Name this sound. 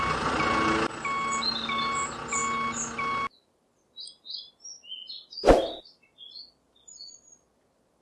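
toy truck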